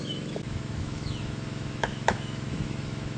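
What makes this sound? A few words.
knife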